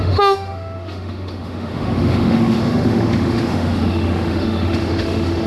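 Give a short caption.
A Philippine National Railways diesel locomotive sounds its horn in five short blasts as it approaches the crossing.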